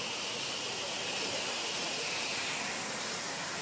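Steam locomotive hissing steadily, a continuous hiss of escaping steam with no chuffing beat.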